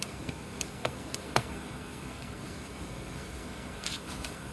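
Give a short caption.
Light taps and clicks as a wooden-handled rubber stamp is pressed onto an ink pad and handled on a tabletop.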